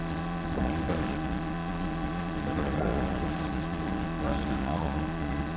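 Steady electrical mains hum on the recording, with a few faint, scattered sounds from the seated audience.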